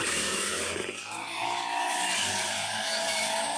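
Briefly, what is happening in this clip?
A faint, steady engine hum with no rise or fall in pitch.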